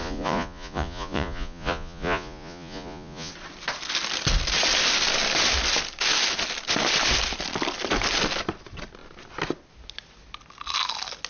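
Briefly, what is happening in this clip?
Plastic and paper bags rustling and crinkling, with plastic food containers being handled, in irregular bursts.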